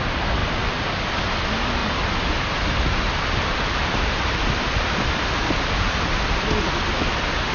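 Yudaki waterfall rushing steadily, an even wash of water noise that grows slightly louder.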